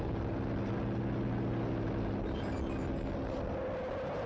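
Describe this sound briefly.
Loud, continuous roaring rumble of a film's disaster-scene soundtrack, vehicle-like.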